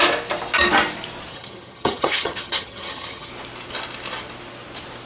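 A metal loaf pan knocking against a wire cooling rack as a baked loaf is turned out onto it: two sharp knocks in the first second, then a few softer knocks and bumps about two to three seconds in, fading to light handling.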